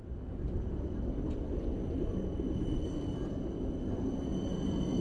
Sound effects > Vehicles
Outdoor recording of a tram at the Helsinki Päärautatieasema tram stop. Captured with a OnePlus 8 Pro using the built‑in microphone.